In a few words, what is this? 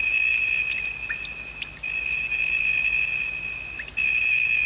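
chime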